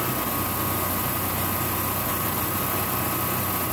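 Early-generation Generac home standby generator's engine running steadily just after starting, with a steady high whine alongside. It has started and seems to work.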